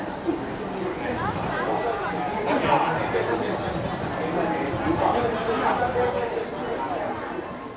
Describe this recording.
selling sound in the Sunset Market, Sony ECM-MS907, Sony Hi-MD MZ-RH1